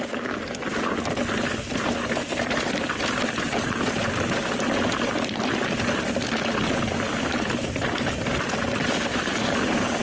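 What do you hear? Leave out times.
Mountain bike descending a rough, rocky trail at speed: tyres rumbling and the bike clattering over rocks, with many small knocks and a constant rushing noise.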